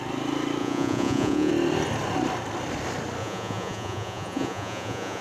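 Honda CG Cargo 125's small single-cylinder four-stroke engine running as the motorcycle is ridden. Its note swells louder about a second in, then settles back to a steady run.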